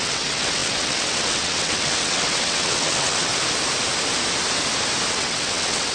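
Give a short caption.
Category three hurricane wind with heavy wind-driven rain, a dense, steady rushing noise that never lets up.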